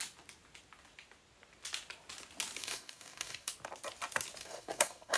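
Plastic packaging crinkling and crackling as it is handled: a few faint clicks, then a dense run of crackles from about one and a half seconds in.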